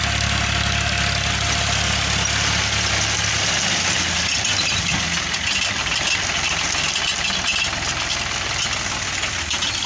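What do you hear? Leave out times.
Powertrac 445 tractor's diesel engine running steadily as it pulls a paddy reaper through the crop, growing louder as it draws near.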